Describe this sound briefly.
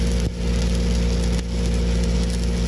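Stick-welding arc with a 7018 electrode crackling and sizzling steadily on steel, over a steady low hum.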